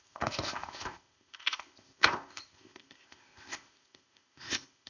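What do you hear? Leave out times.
Hand carving gouge cutting grooves into a wooden woodcut block: a run of short, irregular scraping strokes.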